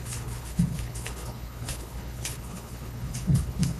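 Grooming shears snipping a dog's coat in short, irregular cuts, over a steady low hum. Two brief low sounds come near the end.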